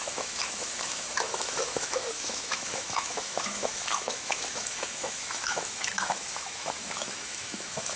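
A person chewing food with the mouth open, making many small, irregular wet smacks and clicks, with one sharper click a little past the middle.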